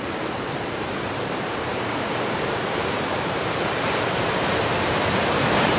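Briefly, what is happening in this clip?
Ocean surf washing in on the shore as a steady rushing hiss.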